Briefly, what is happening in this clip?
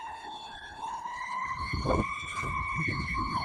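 Fire engine siren: a slow wail rising and falling throughout.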